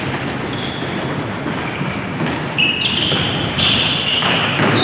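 Futsal on a wooden gym floor: sneakers squeaking in short, high-pitched squeals as players turn and stop, with occasional knocks of the ball being kicked and bouncing.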